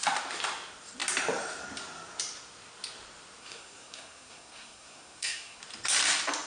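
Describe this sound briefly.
Cordless impact driver running in short bursts as it drives the screws into an electric motor's end bell, with clinks and rattles of metal parts being handled in between.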